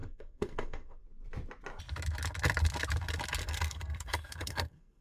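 Bolt being turned out of a Broan bathroom fan's sheet-metal housing with a hand nut driver: a few scattered metal clicks, then a fast run of clicks and rattles that stops suddenly near the end.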